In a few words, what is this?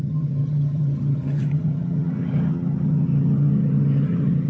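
engine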